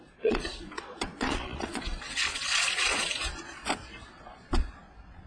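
Baseball cards handled on a tabletop, with several sharp taps and clicks as they are squared up and set down. For about a second and a half near the middle, a foil card-pack wrapper crinkles as it is torn open.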